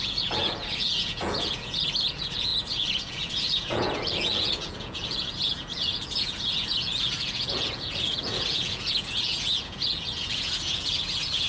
Into this tree, sparrows are fighting on the early morning, because these birds feel so good being fighting waking up !